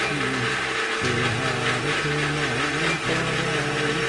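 Activa electric blender running steadily at speed, churning banana, oats, nuts and milk into a smoothie.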